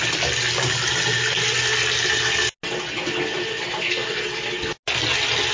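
Water running from a tap into a bathtub, a steady rush that breaks off twice for an instant at edit cuts.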